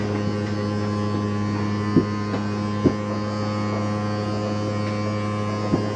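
Travel trailer's electric slide-out motor running steadily as it draws the slide room in: an even hum, with three short knocks from the moving slide about two, three and five and a half seconds in.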